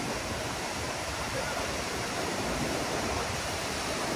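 Fast mountain river running over boulders: a steady, even rush of white water.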